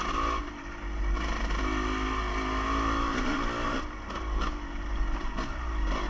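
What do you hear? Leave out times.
A motor vehicle engine running and revving, its pitch rising and falling repeatedly, over a steady low rumble.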